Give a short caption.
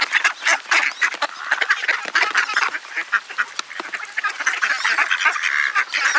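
A flock of mallard ducks quacking and calling together in a dense, continuous chatter.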